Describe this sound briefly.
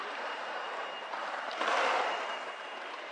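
City street traffic noise, with a vehicle passing close.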